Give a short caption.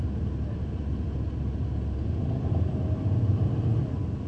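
Cummins ISL9 diesel engine of a 2012 NABI 40-foot transit bus, heard from on board as it runs. A steady drone.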